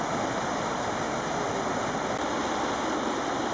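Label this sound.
stream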